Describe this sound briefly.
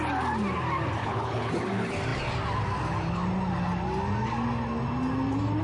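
Drift cars sliding sideways with their tyres squealing, engines revving.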